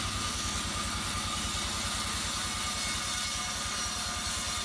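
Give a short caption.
Vertical sawmill band saw running steadily as planks of albasia wood are fed through the blade.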